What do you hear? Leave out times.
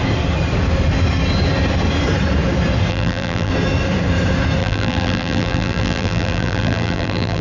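Intermodal freight train rolling slowly past, with a steady rumble of the cars and thin, steady squealing from the wheels throughout.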